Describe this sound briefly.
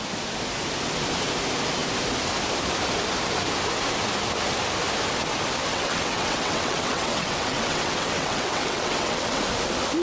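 Rushing mountain stream tumbling over boulders.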